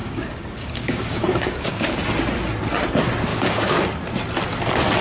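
Cardboard box and its packing being rummaged through by hand: irregular rustling, scraping and light knocks as brake-kit parts, including a rubber brake hose, are pulled out.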